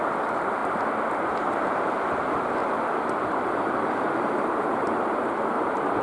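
EKr1 Tarpan electric multiple unit approaching through a station, giving a steady, even rushing running noise.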